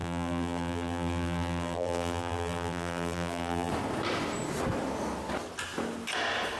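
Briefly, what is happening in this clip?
Lift ride: a low steady hum from the moving lift car, with scattered knocks and clicks.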